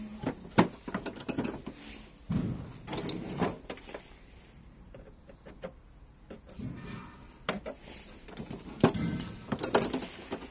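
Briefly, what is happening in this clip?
Bosch L-Boxx plastic tool case being handled and opened: an irregular run of plastic clicks and knocks from its latches and lid, with rustling of paper manuals and plastic packaging.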